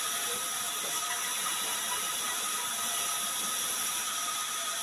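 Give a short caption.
Sawmill band saw running with a steady high-pitched tone, its blade ripping a log lengthwise into boards.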